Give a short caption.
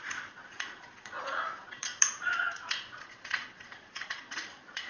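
Hand tools and metal engine parts clinking and tapping in a run of irregular light clicks during reassembly of a small mower engine.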